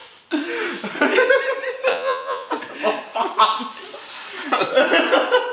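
Several men laughing together, mixed with a few excited exclamations.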